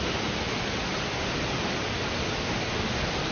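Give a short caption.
Rain falling steadily during a thunderstorm, an even hiss.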